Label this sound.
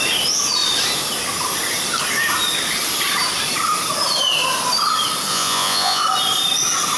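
rooster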